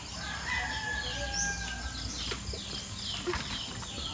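A rooster crowing, one long call about a second in, over small birds chirping over and over. A single sharp knock comes about three and a half seconds in.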